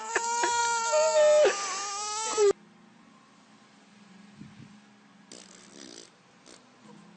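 A newborn baby crying: a loud wail that rises and falls in pitch, cut off sharply about two and a half seconds in. Then faint room noise, with a brief burst of hiss about five and a half seconds in.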